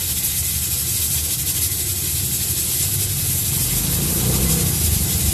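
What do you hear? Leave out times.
Steady hiss under the faint sounds of a person eating rice and fish with their fingers.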